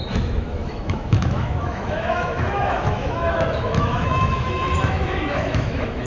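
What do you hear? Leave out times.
Indoor gym babble of many children's and adults' voices, with a basketball bouncing on the hardwood floor now and then.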